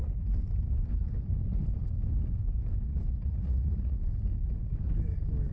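A car driving on a mountain road: a loud, steady low rumble of engine and road noise.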